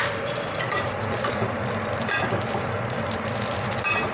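Oil sizzling steadily in a hot frying pan on a gas range, with four short clinks and knocks from the pan or utensils, the loudest near the end.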